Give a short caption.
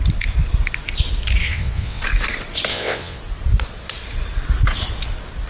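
Hands squishing and kneading wet dough mixed with egg in a plastic bowl, with a few sharp clicks. Small birds chirp briefly now and then.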